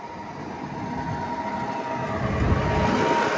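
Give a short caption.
John Deere 8345R tractor's diesel engine running with a steady whine, getting louder as it is approached.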